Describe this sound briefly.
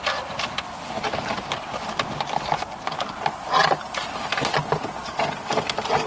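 Car wiring loom and plastic connectors being handled and pushed behind dashboard trim: irregular clicks, taps and rustling of cables against plastic.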